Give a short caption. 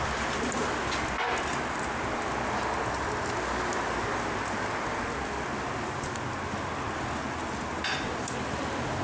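Wood fire burning in a wood-fired pizza oven: a steady hiss with a few sharp crackles from the logs.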